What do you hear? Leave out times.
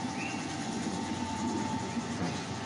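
Electric machine running steadily, with a mechanical rattle and a thin whine that comes and goes.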